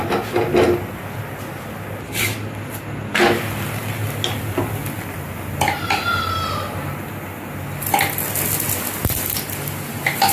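Scattered knocks and clatter as a paratha is laid and handled on an iron tawa. From about eight seconds in, ghee sizzling on the hot tawa.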